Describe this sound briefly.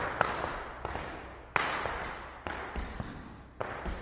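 Irish dance hard shoes striking a hard floor: about a dozen sharp, irregularly spaced clacks, each with a reverberant tail that dies away.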